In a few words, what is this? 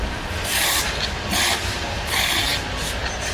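slurping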